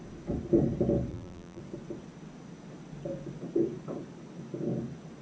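A few short, faint murmured vocal sounds from a man, scattered between quiet stretches.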